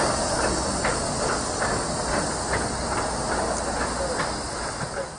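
Saddle-tank steam locomotive 'Repulse', a Hunslet Austerity 0-6-0ST, moving slowly with steam hissing and faint irregular knocks. The sound fades out near the end.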